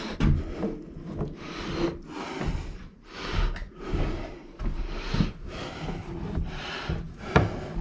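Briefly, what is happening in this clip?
Electrical cable being pulled through holes in wooden wall studs, rubbing and scraping against the wood in a long string of irregular strokes.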